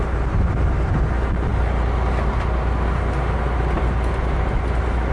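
Steady drone of a fishing boat's engine under way, with wind and rushing sea water.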